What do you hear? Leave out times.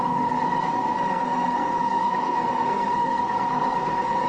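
Moore jig borer spindle running with a steady high whine while its tool cuts a radius in a steel part.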